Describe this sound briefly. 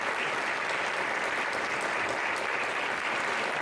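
A symphony orchestra's final chord dies away.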